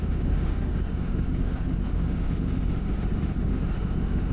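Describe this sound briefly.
Triumph Speed Twin 1200's parallel-twin engine running while riding.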